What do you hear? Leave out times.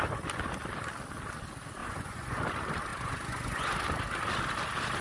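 Wind buffeting the microphone during a motorbike ride on a dirt road, over the steady noise of the running bike and its tyres.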